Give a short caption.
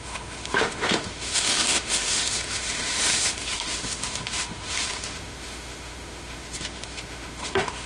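Paper packing rustling and crinkling as it is pulled out of a cardboard box and handled, in bursts with short quiet gaps and a few sharp clicks.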